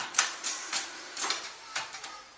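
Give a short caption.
Automatic pad printing machine running.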